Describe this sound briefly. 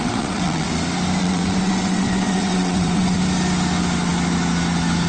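Northern passenger train running past, with a steady engine note and rail noise over the wheels.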